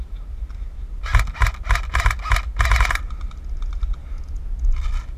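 Airsoft M16-style rifle firing a rapid string of about eight sharp clicky shots, roughly four a second, then a shorter, fainter burst of a few more near the end.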